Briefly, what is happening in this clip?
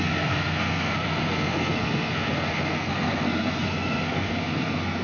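A LiuGong 856H wheel loader's diesel engine running steadily under load as the machine drives.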